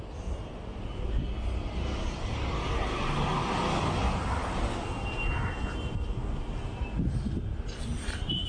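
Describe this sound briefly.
Steady outdoor rumble and hiss with no speech.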